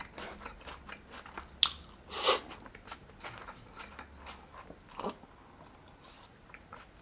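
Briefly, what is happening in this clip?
A person chewing and crunching mouthfuls of raw shredded cabbage close to the microphone, in many short, irregular crunches.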